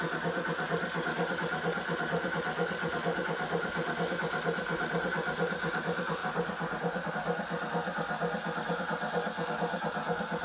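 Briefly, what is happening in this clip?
Garden-railway model steam locomotive running steadily on a roller test stand, its motor, gearing and spinning wheels making a continuous mechanical whir.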